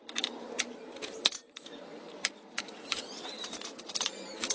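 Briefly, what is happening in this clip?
Knife clicking against a plastic cutting board as sweet potato is peeled and cut into wedges, many irregular sharp clicks, with bursts of high chirping in the background.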